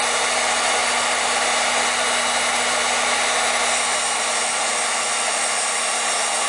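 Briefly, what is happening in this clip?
DoAll tool post grinder running at full speed with a steady motor whine and air rush from its coarse stone, while the stone is being dressed with a diamond-tip dresser.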